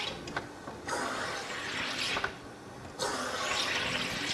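SodaStream Fizzi carbonating a bottle of Coke-flavoured water: compressed CO2 hisses into the bottle in three presses of the top button, each a second or two long with short pauses between.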